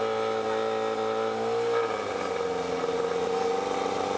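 Motorboat engine running steadily; its pitch drops a little about two seconds in, then holds.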